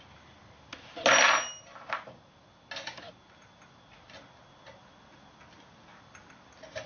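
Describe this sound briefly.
Hand wrenches clicking and clinking on a metal robot spine joint as the nut on its threaded rod is tightened: scattered small clicks.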